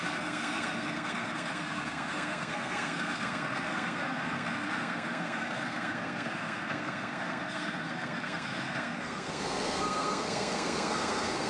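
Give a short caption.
Liebherr articulated dump trucks driving on a concrete test track, with steady diesel engine and tyre noise.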